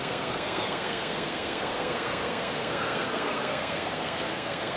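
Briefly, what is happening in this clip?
Steady background din of a busy indoor shopping mall: many shoppers' voices blurred together into an even, hissy wash, with no single sound standing out.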